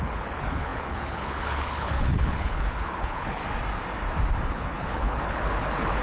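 Steady outdoor city background noise: a continuous rush with a few brief low rumbles.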